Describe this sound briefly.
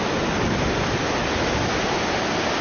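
Ocean surf breaking and washing up on a sandy beach: a steady rush of noise.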